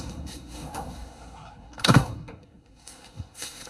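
Front-loading laundry machine door pulled open: one loud clunk of the latch letting go a little over halfway through, followed by a few small clicks.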